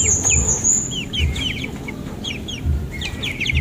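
Young, half-grown chickens peeping: a quick string of short, high, falling cheeps, several a second, coming in uneven runs.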